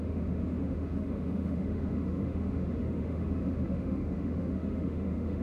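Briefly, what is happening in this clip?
Steady rumble of a car's engine and tyres, heard from inside the cabin while driving in traffic.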